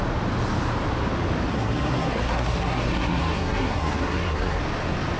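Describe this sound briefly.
Road traffic.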